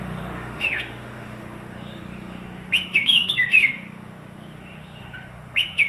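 Caged songbird singing short phrases of quick, bright, falling notes: a brief one about a second in, a longer run near the middle and another starting near the end, over a steady low hum.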